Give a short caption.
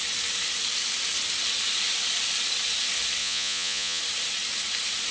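Marinated lamb chops sizzling in a hot oiled grill pan as they are laid in one by one.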